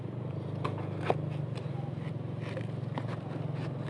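A knife cutting through a yellow-fleshed watermelon: a string of crisp cracks and crunches from the rind and flesh, the two loudest a little under a second and about one and a half seconds in. A steady low hum runs underneath.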